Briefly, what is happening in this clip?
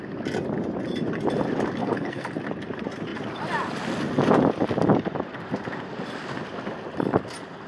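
Wind buffeting the microphone over a steady rush of sea and boat noise.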